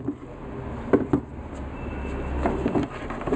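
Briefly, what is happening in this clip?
Handling noise of sneakers being moved about on cardboard shoeboxes: rubbing and scattered soft knocks.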